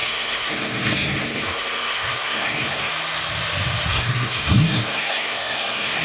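Corded angle grinder running at full speed, its disc grinding the heads off brad nails left in a plywood subfloor. It cuts in suddenly and holds a steady, loud whine and hiss.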